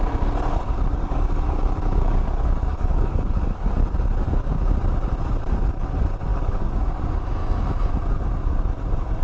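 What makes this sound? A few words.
motorcycle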